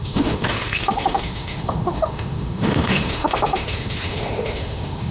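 Chickens clucking in three quick runs of short notes, with scratchy rustling noises in between, the loudest about three seconds in.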